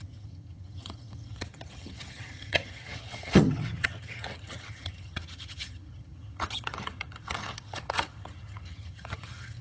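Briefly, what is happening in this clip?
Rustling and crinkling of plastic and nitrile gloves as gloved hands pull out and handle a wet wipe.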